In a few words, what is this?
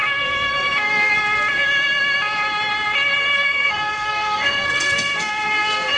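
siren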